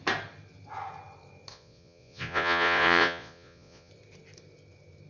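Kitchen clatter of metal utensils and dishes: a sharp ringing metallic clink just after the start, a lighter clink about a second in, then a loud rattling clatter lasting about a second midway. A few light clicks follow near the end.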